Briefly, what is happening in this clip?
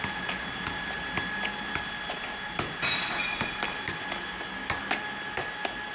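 A football being kept up with the feet.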